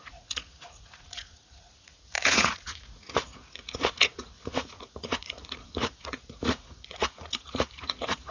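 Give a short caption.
Close-up mouth sounds of eating a club sandwich with crisp lettuce.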